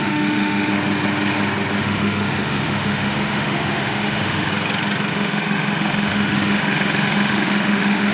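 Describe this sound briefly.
Riding lawn mower engine running steadily, growing a little louder and quieter as the mower moves around the yard.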